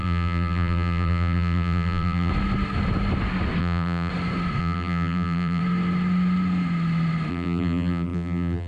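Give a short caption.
A small jet boat's engine runs hard at a steady high pitch over the rush of water and spray.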